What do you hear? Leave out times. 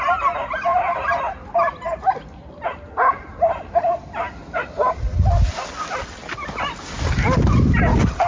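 Segugio Italiano hounds baying.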